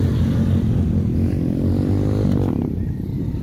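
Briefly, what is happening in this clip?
Several motorcycles riding past at low speed, their engines running in a steady low drone.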